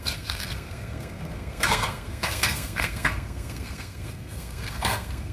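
Knocks and rattles of a two-wheeled steel log cart being wheeled and tipped up against an upright log, a few separate clanks with the loudest about two to three seconds in, over a low steady rumble.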